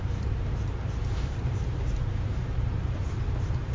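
Stylus strokes on a Wacom pen tablet: short, soft, irregular scratches of the pen nib on the tablet surface as a figure is sketched, over a steady low hum.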